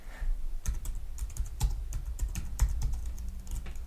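Typing on a computer keyboard: a quick, irregular run of key clicks that starts about half a second in.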